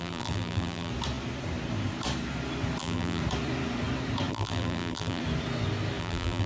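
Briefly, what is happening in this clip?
Hand ratchet clicking in short, irregular strokes as the brake lever pivot bolt is worked loose, over a low steady hum.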